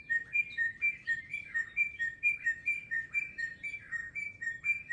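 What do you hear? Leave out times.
Bare-throated whistler (samyong) singing.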